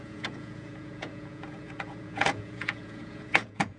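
Short plastic clicks and knocks, about seven at uneven intervals, as a RAM stick and the latches of a desktop motherboard's memory slot are handled. The module's notch doesn't line up with the slot. A sharp pair of clicks near the end is the loudest, over a steady low hum.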